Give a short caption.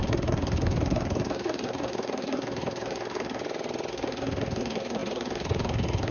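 Small river boat's outboard motor running steadily, heard from on board, with a low knocking chug.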